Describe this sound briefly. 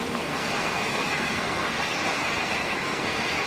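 SS8 electric locomotive and its 25T passenger coaches passing at speed, with the rumble and clatter of wheels on rail.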